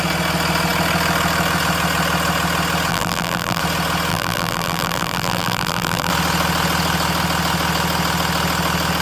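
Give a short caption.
Blue Bird Vision school bus's diesel engine idling steadily, heard close to the engine bay.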